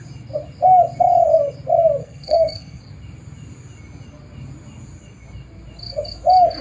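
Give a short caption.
Spotted dove cooing.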